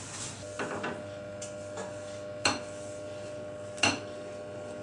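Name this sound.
spoon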